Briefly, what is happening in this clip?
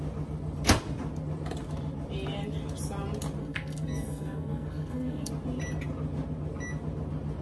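A steady low hum from a running kitchen appliance. Over it come about half a dozen sharp clicks and knocks of a glass jar, a spoon and a plate being handled on a kitchen countertop.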